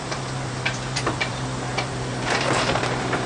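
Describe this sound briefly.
Electric motor of a boat's powered engine-hatch lift running with a steady hum as the hatch raises, with scattered light clicks over it.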